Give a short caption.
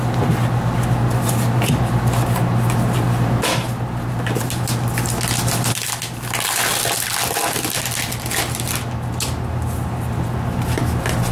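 Trading card pack wrappers crinkling and tearing as packs are opened, with cards handled and shuffled by hand: irregular rustling and crackling with scattered sharp clicks. A steady low hum runs underneath.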